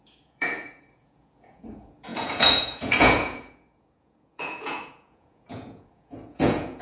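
Drinking glasses clinking and knocking as they are handled and set down at a kitchen sink: a run of separate glassy clinks, some ringing briefly, loudest about two and a half to three and a half seconds in.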